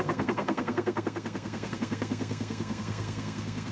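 Bell UH-1 Huey helicopter passing overhead just after releasing its water bucket, its two-bladed main rotor beating in a fast, even thump. The beat is strongest in the first two seconds, then eases into a steadier drone.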